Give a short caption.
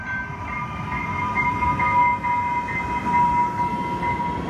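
Electric commuter train passing a level crossing, its motors giving a high whine.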